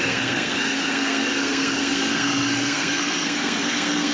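Electric food chopper running at a steady speed with a constant whine, grinding chillies, garlic, shallots and lemongrass into a spice paste.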